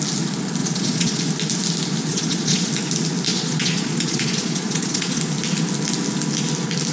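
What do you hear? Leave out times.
Water dripping and falling from the roof of a rock cave onto wet rock: a steady patter with many sharp drip splashes.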